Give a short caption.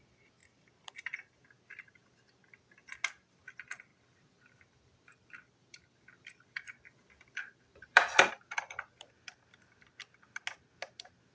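Small plastic toy train coach parts (chassis and wheelsets) clicking and tapping as they are handled and fitted together, with a handful of louder knocks on the table.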